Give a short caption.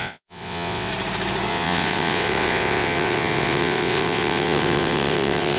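Kubota L1-285 tractor's diesel engine running steadily while hauling a trailer load of timber.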